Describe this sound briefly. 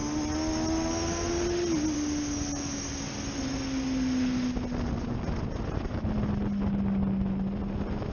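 Racing motorcycle engine heard from an onboard camera at speed.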